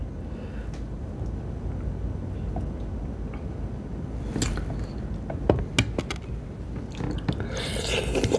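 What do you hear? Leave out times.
Close-up eating sounds of sauce-dipped king crab meat: wet chewing and lip smacks with scattered small mouth clicks.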